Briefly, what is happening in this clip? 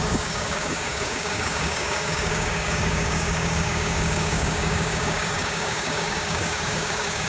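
Gasoline baggage tractor's carbureted inline engine idling steadily.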